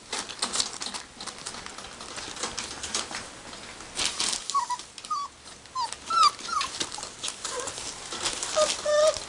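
Airedale terrier puppies whimpering, a string of short high whines and yips in quick succession from about four and a half seconds in, over scratching and rustling of paws on newspaper.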